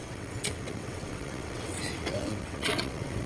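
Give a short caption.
Scattered metallic clicks and clinks of a wrench and turbocharger parts being handled on a metal workbench.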